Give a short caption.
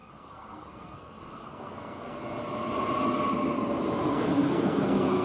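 A long 'Moravia' electric multiple unit passing on the main line.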